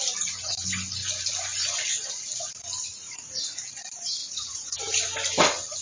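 Water splashing and dripping into a plastic basin as it is poured over a wet toy poodle standing in it, with a single sharp knock about five and a half seconds in.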